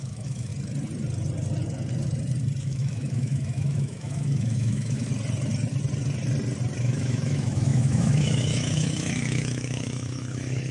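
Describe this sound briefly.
A motor vehicle's engine heard from a moving bicycle.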